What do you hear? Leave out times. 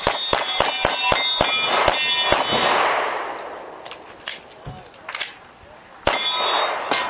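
Handgun shots in rapid strings, each bullet striking a steel plate target that rings with a metallic clang. There are three quick strings of fire with short pauses between them.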